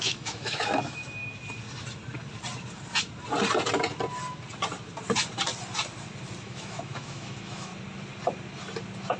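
Scattered light taps and clicks of a plastic jerrycan and a paint roller being handled on a fiberglass boat deck, with a brief squeak about a second in.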